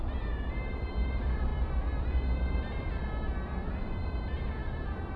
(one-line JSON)
{"title": "仁和步道, Hukou Township, Hsinchu County - Under the high speed railway", "date": "2017-08-12 17:43:00", "description": "Under the high speed railway, traffic sound, An old man practicing playing the suona below the track", "latitude": "24.88", "longitude": "121.07", "altitude": "143", "timezone": "Asia/Taipei"}